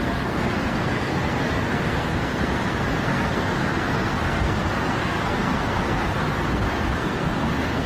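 Mountain river rushing: a steady, unbroken rush of flowing water.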